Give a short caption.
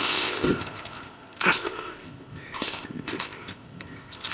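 Via ferrata carabiners and lanyard handled on the steel safety cable: a rasping scrape of metal along the cable.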